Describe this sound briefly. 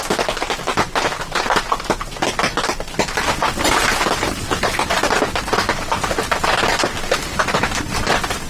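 Wood fire crackling in a small wood-burning stove, with a dense, irregular run of pops and ticks.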